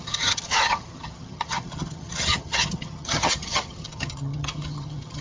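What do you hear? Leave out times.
Steel scooter muffler shell being pried apart along its cut seam with a screwdriver: irregular sharp metallic clinks, clanks and scrapes.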